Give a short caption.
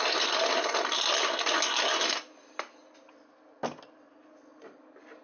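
Coffee grinder grinding whole coffee beans in three bursts.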